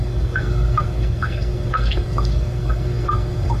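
Water dripping from a cleanup sluice: about a dozen single drops plinking at irregular intervals, over a faint steady hum.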